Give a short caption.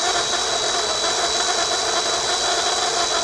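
Cordless drill spinning a 1-inch hole saw in reverse against 1/8-inch plastic, mushing the hole out rather than biting.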